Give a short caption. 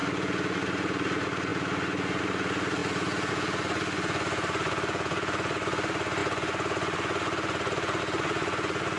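Log sawmill machine running with a steady, many-pitched drone.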